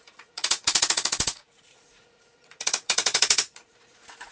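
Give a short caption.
Hammer driving nails through a steel mending plate into a 2x4 wooden frame.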